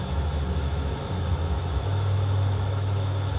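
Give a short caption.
Steady low hum of background machinery, changing a little in pitch, with a few light clicks of small metal transmission parts being handled.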